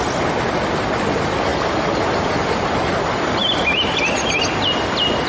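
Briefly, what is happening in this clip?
Steady rushing of a waterfall.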